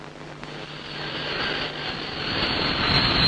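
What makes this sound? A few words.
airliner engine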